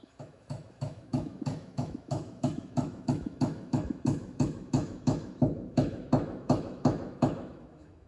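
Quick footsteps on a hard path, about three a second, growing louder and then fading out about seven seconds in.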